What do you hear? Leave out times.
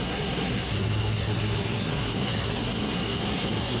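Komatsu WA270-7 wheel loader's diesel engine running steadily while the machine moves and raises its boom.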